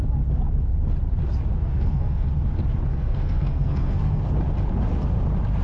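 Volkswagen Fusca (Beetle) on the move: a steady low engine drone with road noise, and some wind on the microphone.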